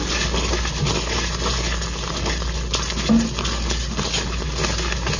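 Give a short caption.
Wooden spoon stirring a thick Alfredo sauce of melting butter in a skillet: faint, soft wet scraping and bubbling.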